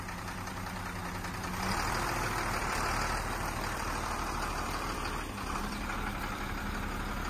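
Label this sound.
truck engine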